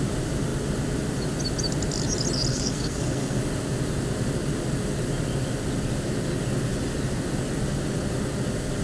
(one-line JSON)
{"title": "Green Ln, Malton, UK - bee hives ...", "date": "2020-06-26 06:45:00", "description": "bee hives ... dpa 4060s clipped to bag to Zoom H5 ... details as above ... as was leaving a sprayer arrived and doused the beans with whatever dressing it was spraying ... no idea what effect would have on the bees or hives ..?", "latitude": "54.13", "longitude": "-0.56", "altitude": "105", "timezone": "Europe/London"}